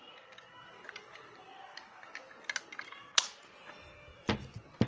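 Handling noise from a tube-shaped portable Bluetooth speaker's casing being turned over in the hands: scattered light clicks and taps, then a couple of louder thumps near the end.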